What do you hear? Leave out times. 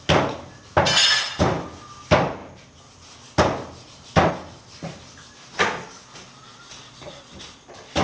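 Butcher's cleaver chopping beef on a wooden block.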